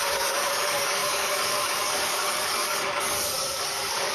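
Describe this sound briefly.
Spray wand on a hose spraying onto the glass.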